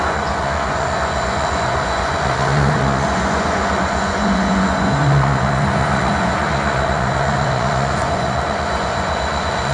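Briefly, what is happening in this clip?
Norfolk Southern SD70M-2 diesel-electric locomotive, with its 16-cylinder EMD 710 two-stroke engine, running while standing at the head of a freight train.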